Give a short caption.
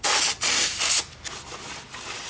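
Shop towel scrubbing the inside of a metal automatic transmission oil pan: a dry, rough rubbing.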